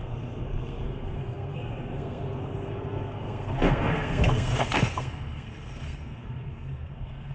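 Car cabin rumble of engine and tyres on the road, broken about three and a half seconds in by a loud bang and a second of scraping and knocking, with a last sharp bang just after five seconds. This is a side-swipe collision with another car.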